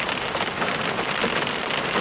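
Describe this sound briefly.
Heavy rain pouring down and beating on a glass pane close by, the downpour swelling and easing in waves.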